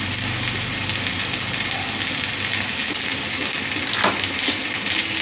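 Onion-tomato masala sizzling steadily in oil in a kadai, with a couple of sharp clicks about two and a half and three and a half seconds in.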